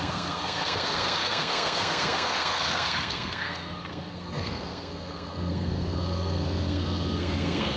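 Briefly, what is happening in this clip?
Hitachi excavator's diesel engine running steadily as its long-reach boom and arm are raised and lowered hydraulically.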